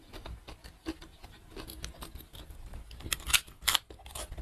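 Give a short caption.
Close-miked eating sounds: wet chewing, lip smacks and soft crunches from hand-eaten rice, chicken and fish, in irregular clicks throughout.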